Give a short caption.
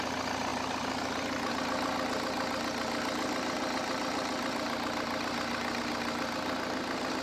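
Cummins 4BT four-cylinder turbo diesel running at raised speed.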